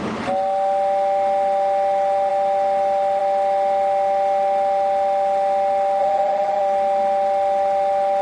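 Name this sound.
toy train whistle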